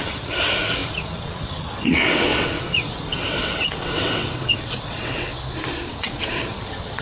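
Bolts being turned out of a Prowler trolling motor's housing with a hand nut driver, coming out easily: a few light metal clicks and ticks, the loudest about two seconds in, over a steady faint hiss.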